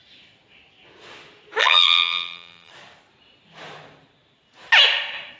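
Caged rose-ringed parakeet giving two loud, sharp calls about three seconds apart, each sweeping quickly upward in pitch. Softer, faint chatter comes between the calls.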